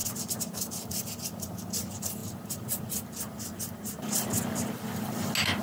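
Pastry brush spreading oil over a thin sheet of rolled-out dough: quick, faint strokes for about four seconds. A single sharp tap comes about five and a half seconds in.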